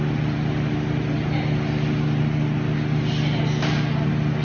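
Steady low mechanical hum made of several even, unchanging tones, with a few faint brief sounds over it.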